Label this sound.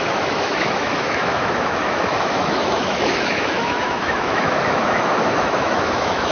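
ocean waves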